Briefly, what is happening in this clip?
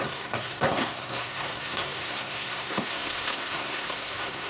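Onion, garlic and tomato paste sizzling in hot oil in a pot.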